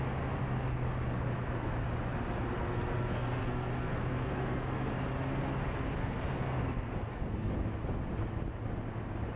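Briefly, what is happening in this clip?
Loud tyre and road noise picked up at the bumper of a Mazda MX-5 ND2 driving at speed.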